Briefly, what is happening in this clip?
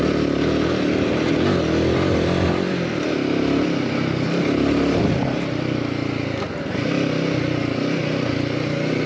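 Royal Enfield Himalayan 450's single-cylinder engine running under a rider's changing throttle on a dirt trail. Its note rises and falls as the throttle opens and closes, over a steady rushing noise.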